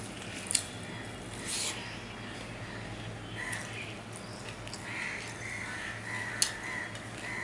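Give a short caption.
Hand-eating sounds: fingers mixing rice and greens on a steel plate, with scattered clicks and chewing, over a steady low hum.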